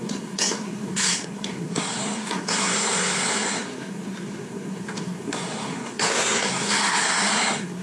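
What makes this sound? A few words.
cordless drill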